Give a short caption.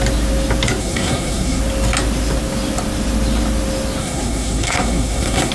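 Juki DDW-9A industrial sewing machine turned slowly by hand: faint, irregular clicks and ticks from the mechanism as the needle and rotary take-up cycle.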